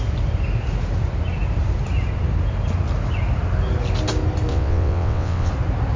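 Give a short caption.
Woodland ambience: a small bird repeats short high chirps while wind rumbles steadily on the microphone.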